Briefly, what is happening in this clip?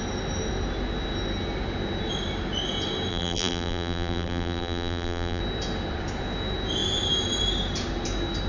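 SMRT C830 Circle Line metro train running with a steady rumble and a steady high whine, its wheels giving short high squeals a few times.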